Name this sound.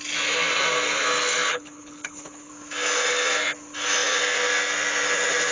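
wood lathe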